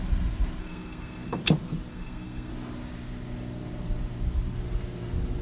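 Steady low mechanical hum, several held tones, over low wind rumble on the microphone, with one sharp click about one and a half seconds in.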